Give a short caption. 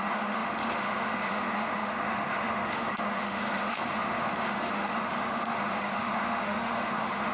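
A steady electrical-sounding hum with irregular sharp crackles and clicks scattered through it.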